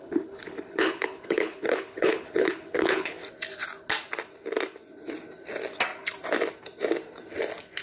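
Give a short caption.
A person biting and chewing chalk.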